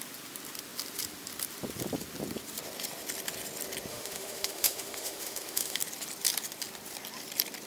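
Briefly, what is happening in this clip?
Leaves rustling and crackling as they are handled and folded over thin sticks into thatch panels, with many small ticks and snaps.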